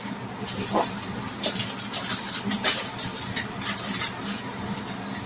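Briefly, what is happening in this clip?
Aluminium foil crinkling and rustling faintly as a fried green plantain slice is pressed flat under it by hand and the foil is opened.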